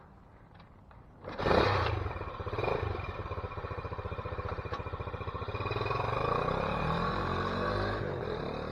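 Small single-cylinder four-stroke motorcycle engine on a Honda Trail 110 (CT110) starts about one and a half seconds in, revs twice and idles briefly with a pulsing beat. It then pulls away, the engine pitch rising as the bike accelerates.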